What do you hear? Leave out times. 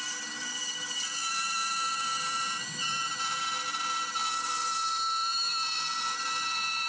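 Bandsaw running steadily and cutting a curve out of a wooden mould board.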